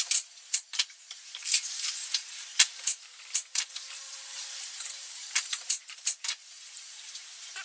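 Light, irregular wooden clicks and taps of small split-branch pieces being handled and knocked against each other as they are fitted to a bird house roof.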